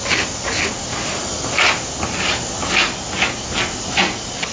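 Hand sanding of the padding on a car roof with a sanding block, shaping it: rapid rasping back-and-forth strokes, about two a second, over a steady hiss.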